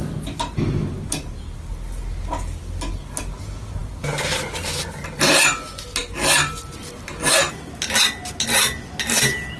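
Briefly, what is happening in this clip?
Hand-held power drill boring into a small brass cap nut held in a vise, in four bursts with the motor's whine rising and falling, the last the longest and loudest.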